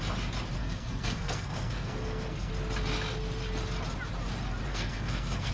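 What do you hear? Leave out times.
Small train ride running along its track: a steady rumble with continual clicking and rattling from the wheels and cars.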